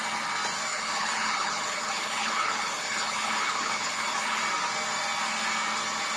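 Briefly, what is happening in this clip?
Vertical slow juicer's motor running steadily as its auger presses pineapple.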